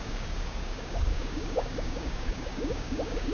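Plastic bottle held under the water of a pool as it fills: air escapes in a quick run of short bubbling gurgles, starting about half a second in.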